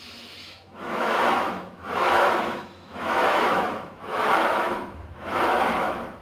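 Plate-loaded leg press sled running up and down its rails during reps, a rhythmic rasping rub that swells and fades about once a second, starting about half a second in.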